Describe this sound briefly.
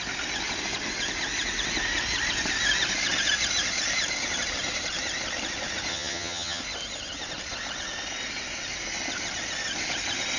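The electric drive motor and gearbox of a New Bright radio-controlled Hummer H2 toy truck whining as it is driven, the pitch rising and falling as it speeds up and slows down.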